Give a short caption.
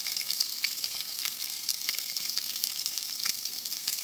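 Walleye fillets frying in hot oil in a pan: a couple of sharp knocks.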